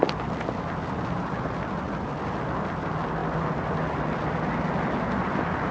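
Two last footsteps on hard ground right at the start, then steady outdoor background noise with a faint low hum that swells slightly midway.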